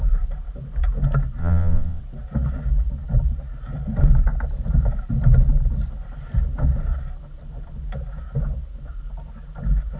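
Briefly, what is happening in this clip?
Gusty low rumble of wind on the microphone and water slapping against the hull of an inflatable boat on a choppy sea.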